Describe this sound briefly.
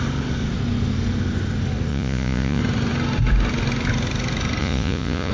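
Can-Am Outlander ATV engine running while riding across a dirt field.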